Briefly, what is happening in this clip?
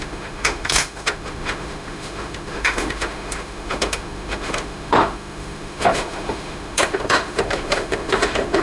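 Screws being driven with a hand screwdriver into a sheet-metal drive bracket in a computer case. Scattered light metallic clicks and ticks come in irregular clusters.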